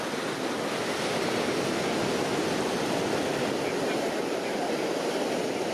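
Steady wash of small sea waves breaking among shoreline rocks.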